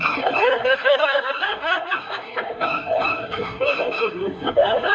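Several people laughing, in quick repeated ha-ha pulses that overlap at different pitches.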